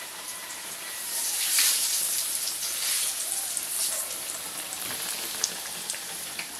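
Banana slices frying in hot cooking oil in a wok: a steady sizzle that swells briefly about one and a half seconds in, with a few sharp pops near the end.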